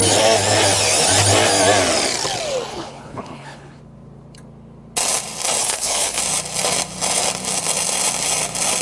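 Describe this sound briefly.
Angle grinder running.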